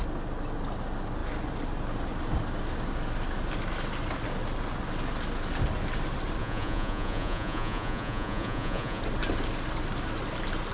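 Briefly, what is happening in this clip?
Mazda BT-50 4WD driving on corrugated gravel road: steady road and wind noise with frequent small knocks and rattles from the corrugations.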